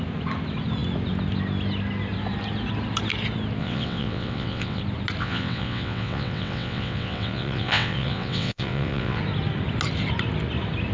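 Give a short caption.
Chickens clucking in the background over a steady low hum.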